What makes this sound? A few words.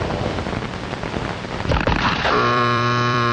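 buzzer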